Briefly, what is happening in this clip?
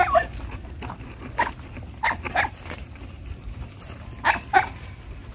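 Puppies giving short, high yelps around a shared food bucket.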